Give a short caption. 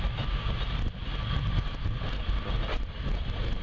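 Northern Rail diesel multiple unit running in along the platform, with wind buffeting the microphone.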